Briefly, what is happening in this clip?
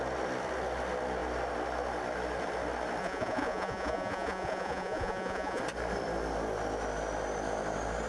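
De Havilland Canada DHC-6 Twin Otter's two Pratt & Whitney PT6A turboprop engines and propellers running, heard from inside the cockpit, with a slowly wavering beat between the engine tones.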